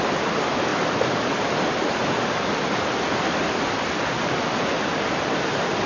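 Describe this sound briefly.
Fast-running creek tumbling over rocks.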